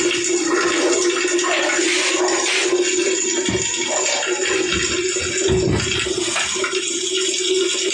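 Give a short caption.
A steady hum on one pitch under a hiss, with a few short knocks.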